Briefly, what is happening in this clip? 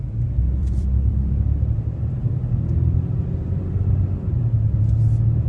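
Low, steady rumble of a car's engine and road noise heard from inside the moving car, its pitch shifting slightly with speed.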